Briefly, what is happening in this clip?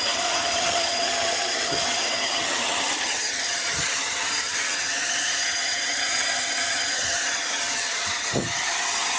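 Bolde Super Hoover Turbo handheld vacuum cleaner running with a steady high motor whine and strong suction, the motor working again after its repair.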